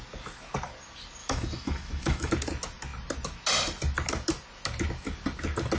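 Typing on a computer keyboard: irregular keystroke clicks, a few at first, then a quicker run from about one and a half seconds in that stops shortly before the end.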